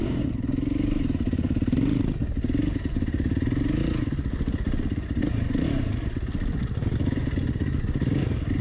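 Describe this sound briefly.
Yamaha YZ450F single-cylinder four-stroke dirt bike engine running under load while being ridden off-road.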